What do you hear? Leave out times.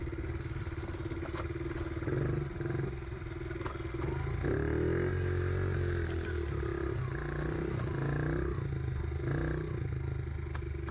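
Dirt bike engine running while riding, its revs rising and falling with the throttle several times.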